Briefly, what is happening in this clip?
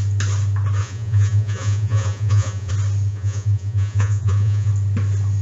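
A utensil scraping leftover egg mixture out of a plastic mixing bowl in short, irregular strokes, over a steady low hum.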